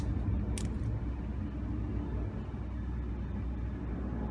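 A low, steady rumble, with a few sharp clicks in the first second.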